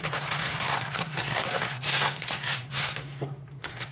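Clear plastic packaging crinkling and rustling in short irregular crackles as a hand presses and handles it, over a faint steady low hum.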